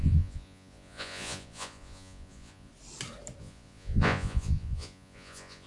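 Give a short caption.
Pages of a glossy album photobook being turned and handled: several short paper rustles and flaps. Between them come a few low puffs of breath on the microphone.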